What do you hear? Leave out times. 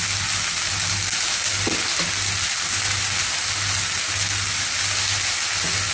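Egg fried rice with chicken, peas and carrots sizzling gently in a frying pan.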